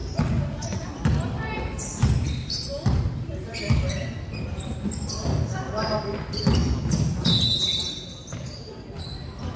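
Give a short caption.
Basketball bouncing on a wooden gym floor, sharp repeated impacts, with indistinct voices of players and onlookers echoing in a large sports hall.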